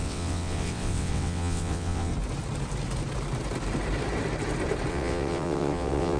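Automatic car wash heard from inside the car: spinning cloth brushes and water spray sweeping over the body and windows, a steady loud rumble and wash that grows stronger near the end as the brushes pass the side window.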